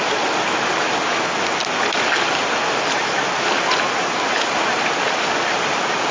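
Steady outdoor wind and water noise at the lakeside, with two sharp clicks close together about one and a half seconds in.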